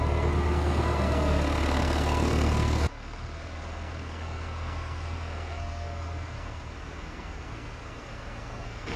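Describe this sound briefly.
Diesel tractor engines running under changing load, the pitch rising and falling as they work, among them a Deutz-Fahr Agroplus 85 compacting the silage heap. The sound comes in several clips that cut abruptly from one to the next.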